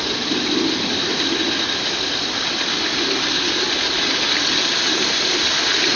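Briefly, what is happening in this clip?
A model class 47 diesel locomotive and its coaches running along garden railway track.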